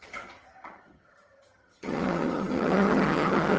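A few light knocks, then an electric power drill starts about halfway through and runs steadily at full speed with a constant motor hum.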